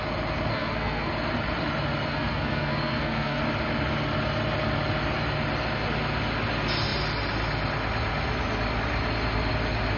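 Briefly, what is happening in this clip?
Diesel engine of a Mount Washington Cog Railway biodiesel locomotive running with a steady low hum.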